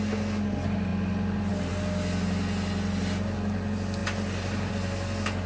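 Hitachi 60-class excavator's diesel engine running steadily under load, heard close up from the operator's seat, as the boom and bucket work.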